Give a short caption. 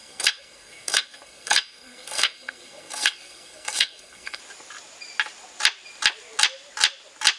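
Kitchen knife cutting red onion into wedges, the blade striking a wooden cutting board in sharp knocks.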